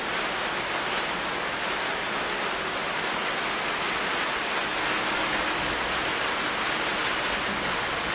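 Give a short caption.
Fairly heavy rain falling steadily, an even hiss with no break.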